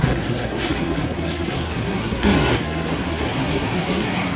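Heavy-haul truck and multi-axle lowboy trailer passing close by: a steady rush of tyres on the road over a low diesel rumble, with a brief louder swell about two and a half seconds in.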